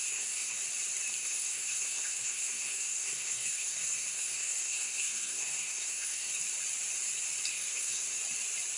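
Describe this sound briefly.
Small waterfall pouring over rock into a pool: a steady rush of falling water.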